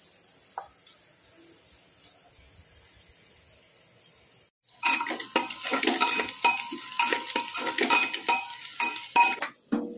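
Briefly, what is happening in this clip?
Steel spatula stirring onions frying in an aluminium pressure cooker: a quick run of ringing metallic clanks and scrapes against the pot over a sizzle.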